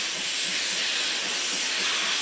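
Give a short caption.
8620-class steam locomotive hissing steadily, steam venting from around its cylinders as it pulls through the station.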